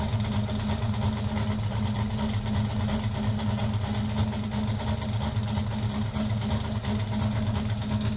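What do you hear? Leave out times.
A car engine running loudly and steadily.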